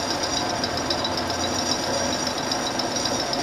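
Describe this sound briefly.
16mm film projector running steadily.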